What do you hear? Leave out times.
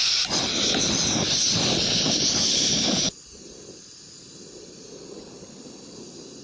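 Gas hissing loudly from a camping stove burner as the valve on its canister is opened.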